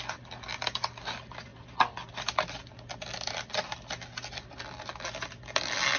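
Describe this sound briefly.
Cardboard toy box and plastic packaging being handled and opened by hand: scattered clicks and scrapes.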